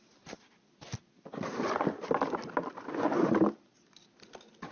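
Close rustling and scraping handling noise lasting about two seconds, with a few light clicks before it.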